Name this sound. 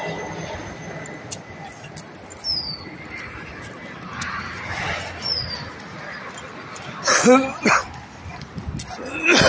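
dog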